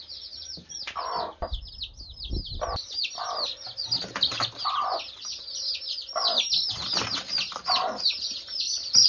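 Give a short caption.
Newly hatched chicks peeping nonstop in high, rapid, falling cheeps, with the mother hen clucking low every so often.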